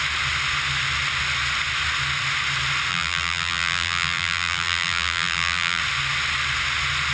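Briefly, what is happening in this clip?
Pipistrel Virus ultralight in steady cruise: a constant rush of wind over the tail-mounted action camera's housing with the engine and propeller droning low beneath it. The sound stays level and unchanging throughout.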